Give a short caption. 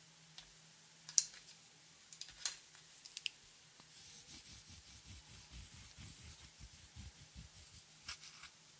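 Pressed powder makeup being scraped and crushed out of its plastic compact with a small metal tool: dry scratching and crumbling, with many sharp clicks and ticks of the tool and the plastic case.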